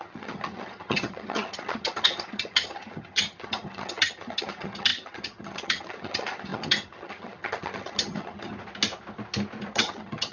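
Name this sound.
plumbing fittings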